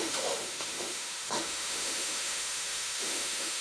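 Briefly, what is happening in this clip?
Pork belly cubes sizzling in a wok in their rendered fat and sweet soy sauce, stirred with a metal spatula that scrapes and clicks against the wok many times.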